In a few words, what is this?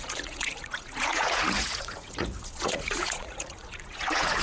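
water splashing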